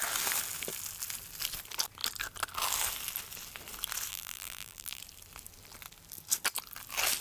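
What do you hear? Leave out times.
Close-miked eating of fried cheese balls: the crisp fried shells crunch with many irregular crackles as they are bitten, along with chewing of the soft cheese filling.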